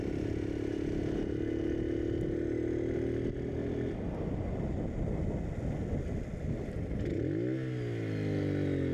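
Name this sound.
motorcycle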